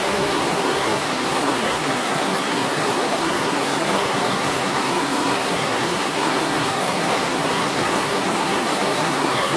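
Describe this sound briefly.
Waterfall recording: a steady, unbroken rush of falling water.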